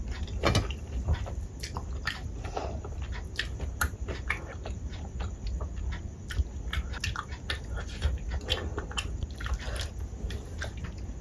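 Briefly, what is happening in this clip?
Close-up wet chewing and lip-smacking of someone eating rice and curry by hand, with fingers squishing and mixing the food against a steel plate.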